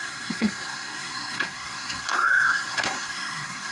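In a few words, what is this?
bird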